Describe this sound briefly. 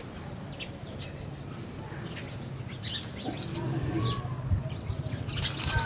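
Small birds chirping: scattered short high chirps.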